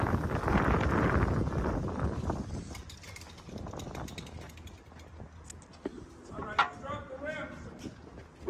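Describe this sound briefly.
Vehicle engine running and wind on the microphone as an engineless SUV is pulled along on a tow strap across concrete.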